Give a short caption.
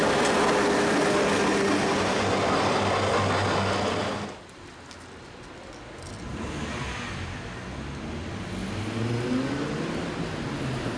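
Street traffic with a Tatra T4D tram approaching and a steady low hum.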